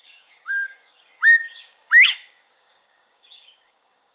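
Northern bobwhite whistling its 'bob-white' call, played from a recording: two short whistled notes, then a louder final note that rises steeply. Faint chirps of other birds sound behind it.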